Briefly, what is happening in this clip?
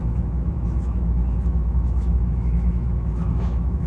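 Steady low hum and rumble of a room ventilation system, with a few faint soft clicks.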